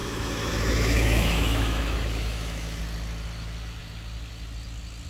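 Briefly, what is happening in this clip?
Engine and road noise of a moving car, a steady low rumble heard from inside the car.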